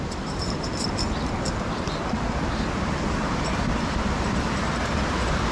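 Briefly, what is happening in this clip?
River water rushing over a weir.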